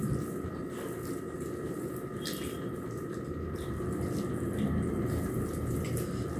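Soft, wet squishing with faint clicks as fingers mash and mix soft boiled rice (phena bhat) and egg on plastic plates, over a steady low room hum.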